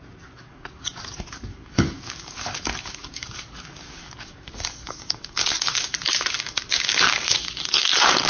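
Topps Chrome trading-card pack wrapper crinkling and tearing as it is ripped open by hand. After a few light handling clicks, the crinkling and tearing builds up densely in the last few seconds.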